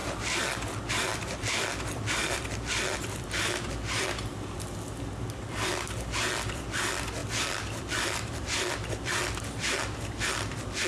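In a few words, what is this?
cornstarch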